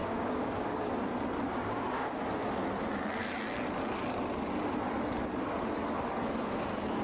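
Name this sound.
race car engine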